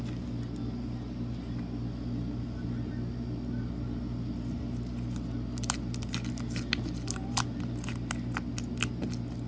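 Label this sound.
slime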